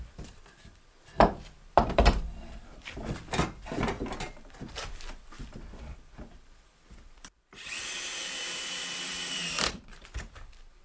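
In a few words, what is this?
power drill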